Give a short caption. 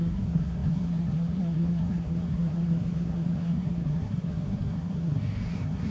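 Steady low background hum.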